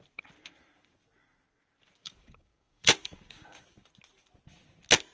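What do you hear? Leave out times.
Paintball markers firing.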